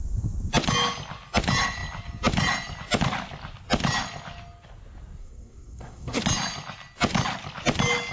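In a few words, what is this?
pistol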